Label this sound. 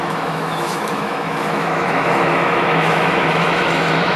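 engine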